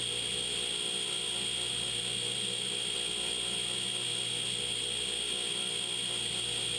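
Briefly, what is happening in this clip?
Workshop machinery running steadily: a constant drone with a steady high whine over a low hum.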